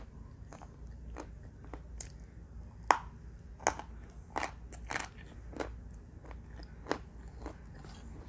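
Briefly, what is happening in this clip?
Close-up biting and crunching of pieces of baked clay: irregular sharp crunches and chewing throughout.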